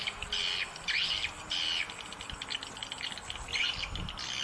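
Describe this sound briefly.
A flock of small birds chirping and squawking continuously in quick, overlapping calls.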